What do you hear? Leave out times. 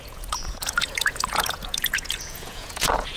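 Food-preparation sounds: liquid trickling and sloshing, with scattered clicks and knocks from utensils.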